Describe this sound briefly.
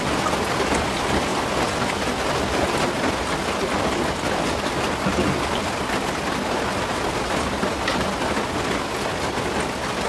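Steady rain falling, an even continuous hiss, with a few faint soft clicks over it.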